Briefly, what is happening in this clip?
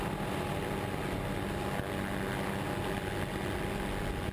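Helicopter in flight: a steady drone of engine and rotor with a rushing of air, heard from the cabin.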